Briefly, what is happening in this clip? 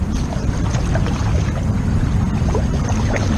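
Shallow river water lapping and gurgling right at the microphone: a steady low rumble with scattered small splashes and trickles.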